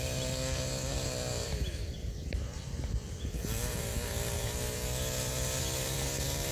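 Distant chainsaw running at high revs, easing off about one and a half seconds in, then revving up again and holding just before the middle. A single sharp click comes between the two runs.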